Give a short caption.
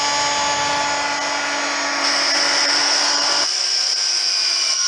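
Large handheld circular saw cutting lengthwise through a heavy timber beam: the motor comes up to speed.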